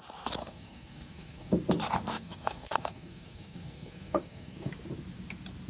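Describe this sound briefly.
A small 3 hp two-stroke outboard motor running.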